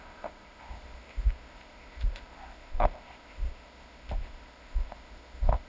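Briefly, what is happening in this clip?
Footsteps at a walking pace.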